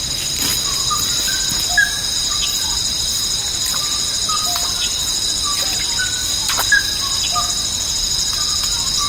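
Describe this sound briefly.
Night-time tropical forest chorus: insects such as crickets keep up a steady, high-pitched shrill.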